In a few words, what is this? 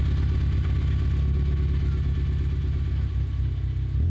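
car engine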